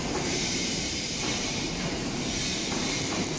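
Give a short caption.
Steady rushing, hissing workshop noise with no distinct events.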